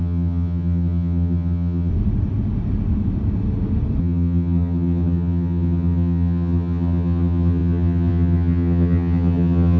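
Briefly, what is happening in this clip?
Rolls-Royce Trent XWB turbofan engines of an Airbus A350-900 spooling up to take-off thrust, heard from inside the cabin.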